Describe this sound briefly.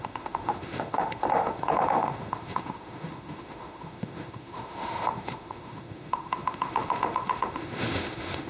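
Dry crumbled freeze-dried egg crackling and rattling as it is pressed through a silicone funnel into a glass mason jar, with scattered knocks on the funnel and jar.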